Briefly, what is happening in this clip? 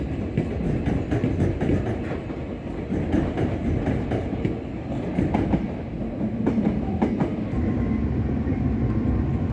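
Electric trains running on rails.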